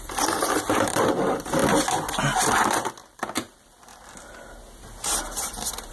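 Irregular knocks, scrapes and rattling of things being handled and moved about, for about three seconds. After a gap of about a second, a few softer knocks follow near the end.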